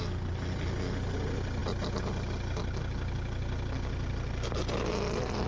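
Car engine running at low speed as the car creeps forward, with a steady low hum and scattered crackles from the tyre on gravel.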